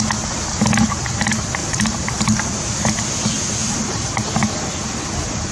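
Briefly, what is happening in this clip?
Soft, irregular wet clicks and smacks from a mother cat and her newborn kittens at very close range, over a steady hiss.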